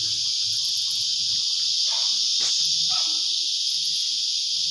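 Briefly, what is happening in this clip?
A steady, high-pitched chorus of insects singing without a break.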